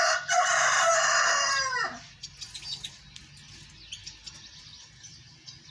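A rooster crows once for about two seconds, its pitch dropping at the end. Faint high chirps of small birds follow.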